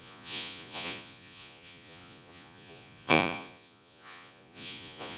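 Tableware knocking and clattering as a table is set, with one sharp, ringing clank about three seconds in.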